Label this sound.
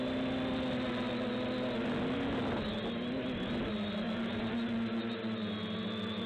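drone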